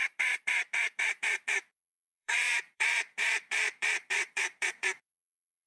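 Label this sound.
duck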